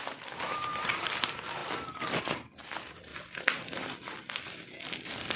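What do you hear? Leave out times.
Plastic packaging crinkling and rustling in irregular crackles as wrapped accessories are handled and unwrapped.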